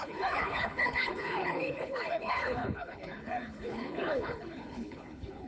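A group of schoolchildren chattering, many voices overlapping at once.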